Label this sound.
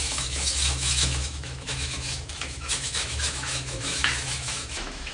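plaster float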